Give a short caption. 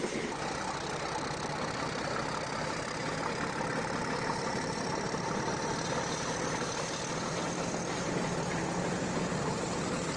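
A freight train of container wagons hauled by a Class 90 electric locomotive passing, its wheels going clickety-clack over the rail joints.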